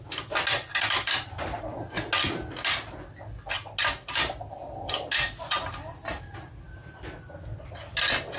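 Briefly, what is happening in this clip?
Irregular light metallic clinks and clicks of parts and tools at the front wheel axle of a small children's bicycle being fitted.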